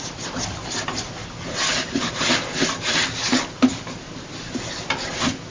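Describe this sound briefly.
Hands rubbing and scraping over the engine block's top surface.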